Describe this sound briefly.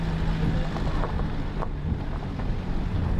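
A vehicle's engine droning steadily as it drives over a rough rocky dirt road, with wind buffeting the microphone at the open window and a few brief knocks and rattles.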